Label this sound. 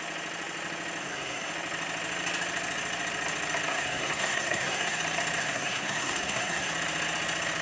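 steam engine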